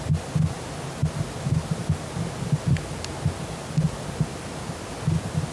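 Irregular low, dull thumps, several a second, with two faint clicks about halfway through.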